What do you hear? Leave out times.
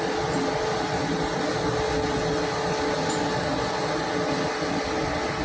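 MultiPro MMAG 600 G-TY inverter welding machine switched on and idling, not welding: its cooling fan running with a steady hum and a faint steady whine.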